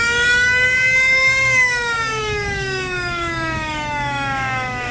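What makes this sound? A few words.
siren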